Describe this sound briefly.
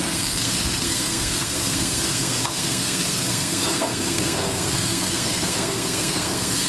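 Chopped onion, garlic and green chillies sizzling steadily in hot mustard oil in a metal kadai, being fried down for a masala, stirred with a metal spatula that scrapes the pan a few times.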